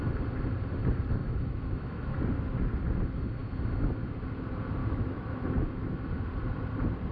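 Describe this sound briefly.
Strong wind buffeting the microphone, a continuous gusty rumble, over a vehicle engine running steadily.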